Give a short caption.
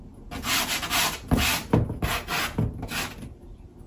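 Hard pastel stick dragged and rubbed across sanded pastel paper: a run of short, scratchy strokes of uneven length with brief pauses between them.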